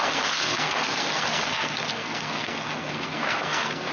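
Lake water splashing as a swimmer strokes through it, loudest in the first couple of seconds and then easing to a softer wash.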